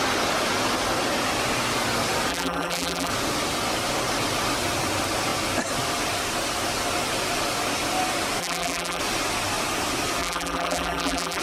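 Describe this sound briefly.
Automatic gantry stone polishing machine running, its two motor-driven abrasive heads spinning and grinding on wet stone slabs.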